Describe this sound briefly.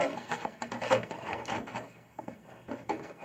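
Cardboard phone box and its contents being handled: irregular rubbing, scraping and light knocks as the lid is fitted and pushed to close.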